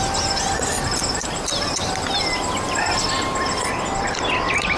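Birds chirping in woodland over a steady background hiss, with a few short clicks about a second or two in.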